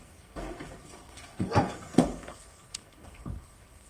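A few short wordless voice sounds from a person, emotional reactions rising and falling in pitch, about halfway through, followed by a couple of faint knocks.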